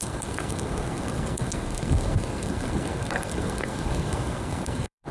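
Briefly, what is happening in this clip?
Small fire of dry sticks crackling faintly, with scattered sharp pops.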